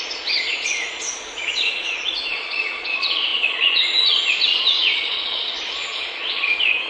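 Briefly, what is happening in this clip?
Many songbirds singing at once: a dense, unbroken chorus of overlapping chirps and trills. A faint steady hum sits underneath.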